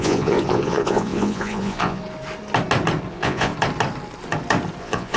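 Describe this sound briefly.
Wooden madhani (hand churner) twirled through a pot of cooked spinach, mashing it smooth: wet sloshing and squelching with irregular clacks of the wood against the pot.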